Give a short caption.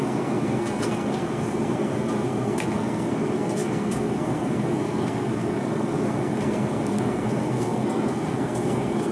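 Steady airliner cabin noise in flight: engine and airflow noise, a low even rush, with a few faint clicks.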